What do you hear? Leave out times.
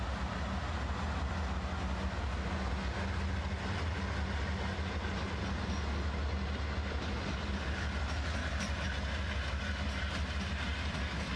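A lashup of BNSF diesel-electric locomotives pulls a departing freight train past, their engines giving a deep, steady drone.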